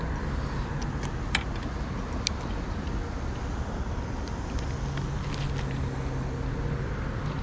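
Steady low rumble and hiss, with a low engine-like hum that comes and goes and a few light clicks.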